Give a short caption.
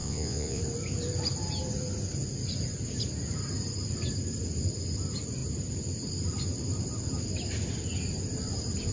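Scattered bird calls.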